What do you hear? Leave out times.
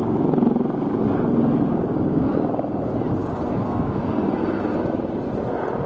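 Westland Wildcat (AW159) helicopters in display flight: steady rotor and turboshaft engine noise.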